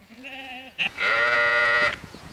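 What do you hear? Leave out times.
Sheep bleating in separate calls.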